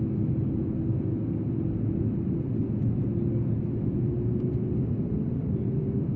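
Steady cabin noise inside an Airbus A330-200 in descent: a continuous rush of airflow and the drone of its twin GE CF6-80E1A3 turbofan engines, with a faint engine tone that drifts slightly in pitch.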